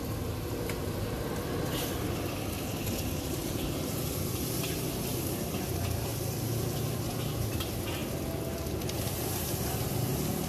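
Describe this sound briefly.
Food sizzling and hissing in a hot steel wok as a street fried-rice cook stirs it, with a few sharp clinks of the metal spatula against the pan.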